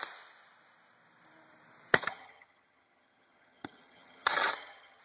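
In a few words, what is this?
Roman candle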